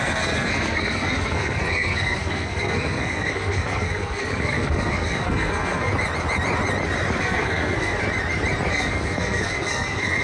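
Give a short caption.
Long train of autorack freight cars rolling past, steel wheels rumbling and knocking over the rail.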